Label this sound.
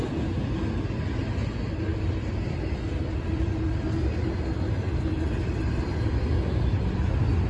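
freight train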